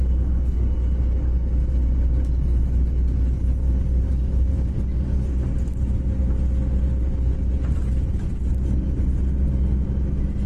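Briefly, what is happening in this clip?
MAZ 103 city bus heard from inside the passenger cabin.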